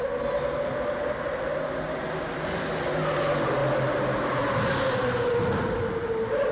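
An engine running at steady high revs. Its pitch sags slowly lower toward the end and then jumps back up about six seconds in.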